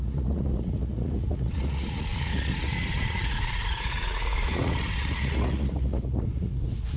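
Wind buffeting the microphone throughout. In the middle, a small handheld electric cutter whines steadily for about four seconds, cutting dry marsh grass.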